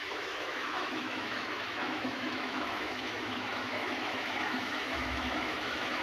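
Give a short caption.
Wall-fountain water pouring steadily from a spout and splashing into a pond, with a steady low hum underneath.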